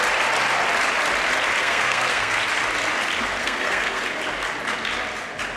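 Audience applause, a dense clapping that starts to die down over the last couple of seconds.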